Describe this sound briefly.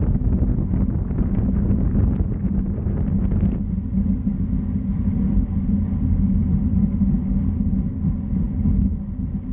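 Steady wind rush over a bike-mounted microphone with the rumble of road-bike tyres on pavement at about 27 mph.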